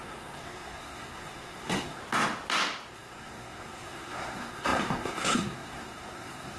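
Claw hammer driving a stainless steel soffit nail into a pine board: a light tap, then two sharp strikes about one and a half seconds in, followed by a cluster of softer knocks a few seconds later.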